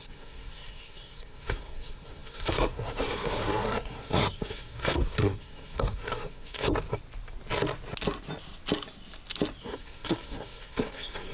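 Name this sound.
knocking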